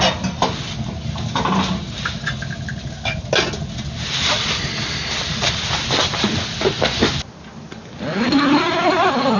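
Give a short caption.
Sharp metal clinks and knocks from a kettle being handled on a small wood stove.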